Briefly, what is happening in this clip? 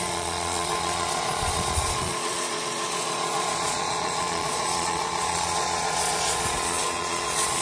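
Sun Joe SPX3000 electric pressure washer running, its motor whining steadily under the hiss of the high-pressure water jet striking a car's front bumper and grille.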